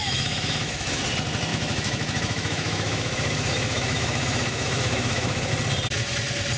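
Small auto-rickshaw engine running steadily as the tuk-tuk drives along, heard from inside its open passenger cabin as a low, rapid, even throb.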